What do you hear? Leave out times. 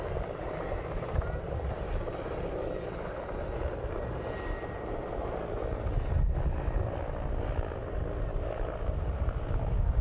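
Mi-171Sh twin-turbine military transport helicopter in flight: continuous rotor beat and turbine noise.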